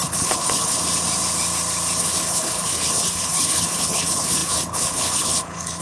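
Trigger-style airbrush with a 0.5 mm nozzle spraying white sealer at about 45 psi: a steady hiss of air and paint, broken briefly twice near the end as the trigger is let off.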